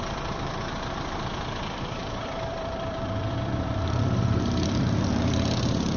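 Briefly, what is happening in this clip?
Kubota M6-141 tractor's four-cylinder turbo diesel idling steadily.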